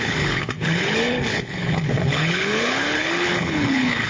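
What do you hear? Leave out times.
Demolition derby car's engine revving up and falling back again and again, heard from inside the car, with sharp bangs of impacts now and then.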